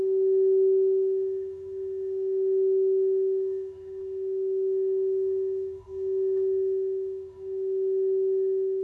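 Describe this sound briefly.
Singing bowl sounding one steady tone with faint higher overtones.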